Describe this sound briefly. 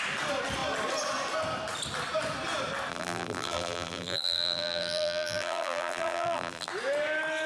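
A basketball bouncing on a hardwood gym floor, with players and spectators shouting and calling out in a large, echoing hall.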